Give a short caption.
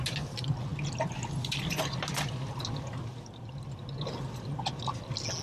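Water splashing and dripping around a boat, with many small irregular drips and splashes over a steady low hum.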